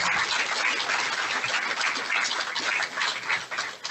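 Audience applause dying away to a few scattered claps.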